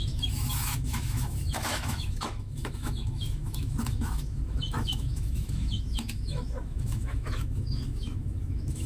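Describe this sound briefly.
Utility knife blade scraping and cutting along a thin trophy plate in irregular strokes, with clicks from the plate and tools being handled, over a steady low rumble.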